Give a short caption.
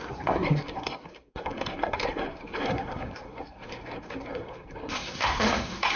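Kitchen tap running water into a sink while things are rinsed under it.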